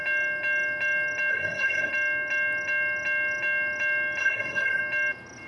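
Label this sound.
bell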